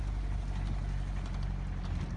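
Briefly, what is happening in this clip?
Wind buffeting the microphone over the rumble of a vehicle on a rough gravel road.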